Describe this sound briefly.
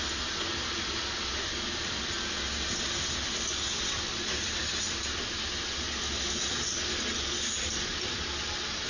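K'NEX roller coaster model running: a steady whirring hiss and low hum from its lift chains and motors, with scattered clicks and rattles of cars on the plastic track.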